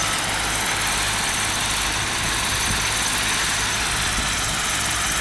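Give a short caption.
Heavy-equipment diesel engines running steadily as a Cat 311D LRR excavator works a dirt screener.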